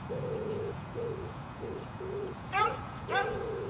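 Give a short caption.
A pigeon cooing in repeated low, soft phrases of short and longer notes.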